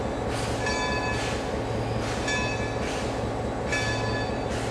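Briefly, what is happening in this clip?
Baldwin Locomotive Works No. 26 steam locomotive working slowly.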